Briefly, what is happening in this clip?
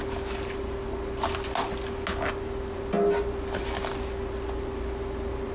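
Scattered light clicks and knocks of a knife and hands working chopped lettuce and tomatoes in a plastic container, over a steady hum.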